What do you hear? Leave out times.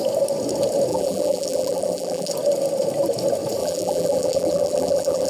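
Underwater reef ambience heard through a camera housing.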